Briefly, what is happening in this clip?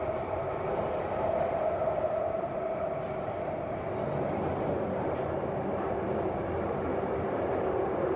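Bakerloo line 1972 stock Tube train running through a tunnel, heard from inside the carriage: a steady, loud rolling roar with a droning hum.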